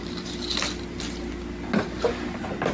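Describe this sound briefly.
Scattered light clicks and knocks of craft supplies being handled on a tabletop, about seven in all.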